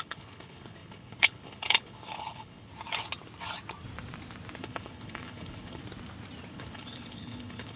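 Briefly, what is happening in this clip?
Camp coffee-making.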